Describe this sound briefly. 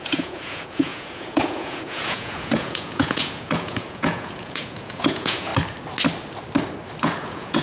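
Knife scraping scales off a gilthead sea bream laid on a log.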